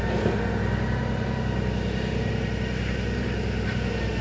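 An engine running steadily: a continuous low drone with an unchanging pitch and no revving.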